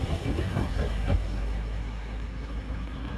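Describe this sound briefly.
Road vehicle engines running close by, a deep steady hum.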